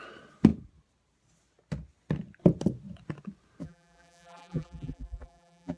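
Irregular knocks, thumps and clicks of a phone being handled close to its microphone, the loudest just under half a second in and a cluster around one and a half to two and a half seconds in.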